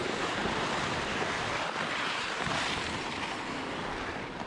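Two loaded toboggans scraping and sliding over an icy snow trail while a person walks with them: a steady, rough noise.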